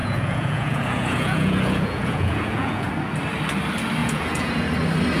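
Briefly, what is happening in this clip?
Street traffic: motorcycle and car engines running along the road.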